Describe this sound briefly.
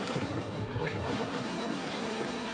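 A heavy machinery engine running steadily, mixed with the clatter of bricks and debris being moved.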